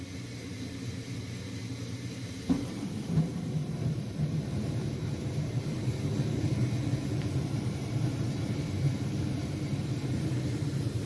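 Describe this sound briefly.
Gas furnace burners lighting off the glowing hot surface igniter: a steady hum from the running inducer motor.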